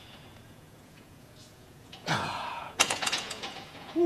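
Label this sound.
breathing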